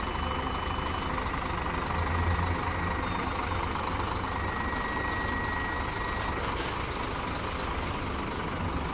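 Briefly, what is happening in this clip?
Two-tone reversing alarm on a Marcopolo G8 Paradiso 1200 coach with a Scania K400 chassis.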